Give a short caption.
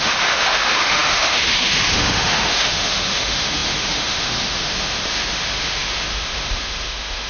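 Garden hose spray hitting a car's wheel and body panels: a steady hiss of water.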